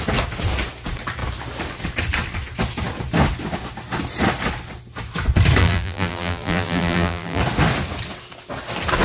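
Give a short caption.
Two dogs play-fighting.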